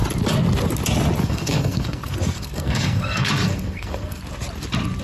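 Horses galloping on loose arena dirt: a run of irregular hoofbeat thuds, loudest about half a second in and fading as they move away.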